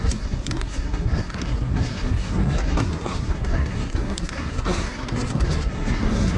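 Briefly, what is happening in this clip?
Giant Reign 29-inch enduro mountain bike being ridden over a rocky trail: continuous tyre noise on rock and dirt with scattered clicks and rattles from the bike over bumps, under a steady low rumble.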